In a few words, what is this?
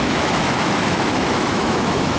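ocean waves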